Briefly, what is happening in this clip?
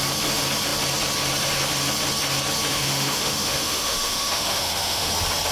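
Neato D7 robot vacuum running, a steady fan hiss with a thin whine, as it keeps circling in the same spot, stuck in a loop.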